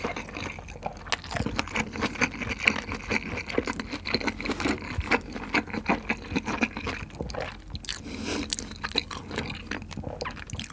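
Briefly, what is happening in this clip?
Close-miked chewing of a mouthful of stir-fried ramen noodles with beef and bok choy.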